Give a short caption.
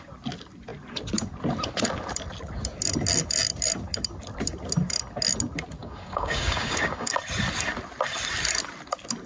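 A spinning reel being cranked against a fish on a bent jigging rod: its gears run in spells, with scattered sharp clicks and several bursts of hiss.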